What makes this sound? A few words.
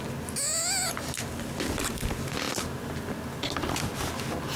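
kitten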